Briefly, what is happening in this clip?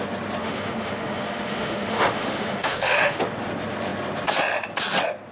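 Steel tube legs clinking against a kettle grill's bowl as they are set in place, with short bursts of arc-welding crackle as the legs are tack-welded on.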